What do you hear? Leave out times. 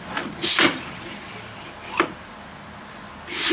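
Air hissing out of a small home-built steam engine cylinder in short puffs as the engine is turned over by hand, the piston compressing air under the cast-iron cylinder head.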